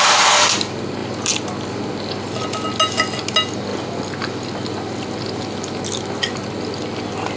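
Spaghetti slurped noisily through pursed lips for about a second, then chewing, with a few metal fork clinks against the plate about two and a half seconds in, over a steady low hum.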